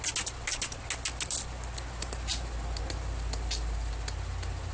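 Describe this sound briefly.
A dozen or so sharp, irregular clicks of someone working a computer, some in quick little runs, over a steady low hum.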